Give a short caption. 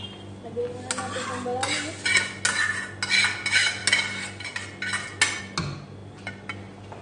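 Metal cookware clattering: a pot lid, a pan and a metal spoon knocking and clinking against each other and the pot rim in a quick irregular run. A steady low hum runs underneath.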